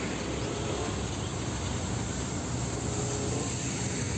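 Heavy Tata dump trucks driving past in a convoy: a steady engine hum under loud road and tyre noise.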